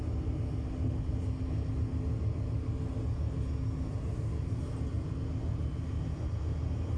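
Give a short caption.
Inside an LVT/S diesel railcar running at speed: a steady low rumble of the engine and wheels on the rails.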